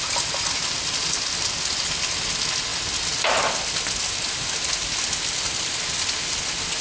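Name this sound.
pouring wine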